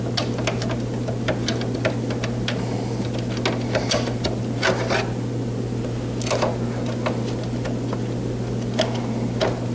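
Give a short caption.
Irregular small clicks and ticks of a screwdriver and screws working against the steel top panel of a PC case as a 140 mm fan is screwed in, over a steady low hum.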